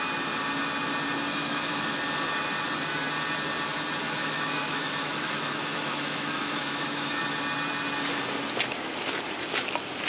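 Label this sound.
dog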